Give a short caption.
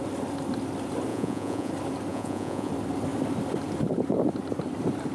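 Boat motor running steadily with wind rumbling on the microphone.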